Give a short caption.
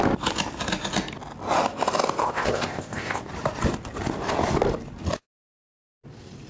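Plastic courier mailer bag rustling and crinkling as a cardboard box is worked out of it. After a short break, a box cutter scrapes and slices through shrink wrap on a phone box, with crackling plastic and handling of the cardboard.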